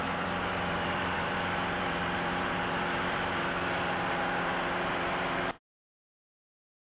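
Light airplane's engine and propeller droning steadily, heard from inside the cabin in flight. It cuts off abruptly about five and a half seconds in, leaving silence.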